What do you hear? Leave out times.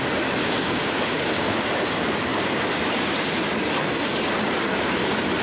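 Freight train rolling past at close range.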